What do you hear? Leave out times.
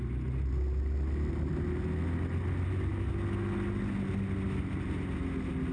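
Motorcycle engine heard from on board while climbing a winding road, its pitch rising and falling again and again as it accelerates out of bends and eases off, over a steady rushing noise.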